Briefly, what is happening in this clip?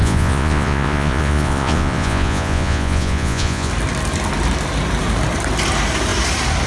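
Boeing 777-200ER's GE90 jet engines as the departing airliner passes overhead and flies away.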